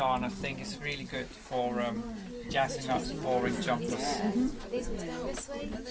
This is the sound of the wonderful Tom van Deijnen AKA Tom of Holland introducing his darning masterclass during Shetland Wool Week 2013. Tom is an exceedingly talented mender of clothes as well as a superb knitter. Meticulous in detail and creative with his ideas, his philosophy on mending clothes is both imaginative and practical. I love this introduction at the start of his class, where you can clearly hear how impressed everyone in attendance is to see Tom's wonderful examples of mended and hand-knitted clothes, and you can also hear some of the busyness and atmosphere in the Jamieson & Smith wool shop during Wool Week - the frequency of the chimes on the door jangling every few seconds signify the huge numbers of folk coming in and out to buy yarn! Listen out for "oohs" and "aahs" as Tom produces his textiles for people to see.